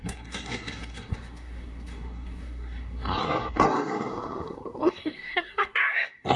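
Lion-like roar made with a paper towel pulled through pinched fingers. A low rasp builds into a loud pitched roar about two and a half seconds in, followed by shorter roars that sweep up and down in pitch near the end.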